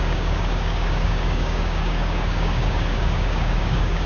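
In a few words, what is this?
stream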